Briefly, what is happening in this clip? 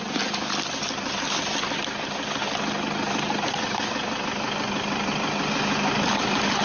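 A vehicle engine idling with a steady hum, with scattered short clicks and rustling over it.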